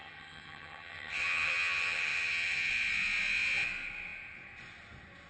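Ice rink's scoreboard horn sounding one steady blast of about two and a half seconds, then ringing away in the arena. It marks the end of the period.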